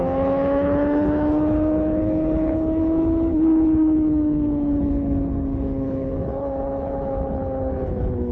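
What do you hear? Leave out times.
Yamaha R6's inline-four engine running through an Akrapovic titanium exhaust, heard from the rider's seat at speed. The revs rise and fall smoothly.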